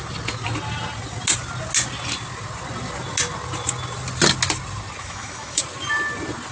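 Several sharp clicks of wall switches and a plug at a switchboard, a second or so apart, one near the middle a duller knock, as a charger is switched on at the wall; a low steady hum runs underneath.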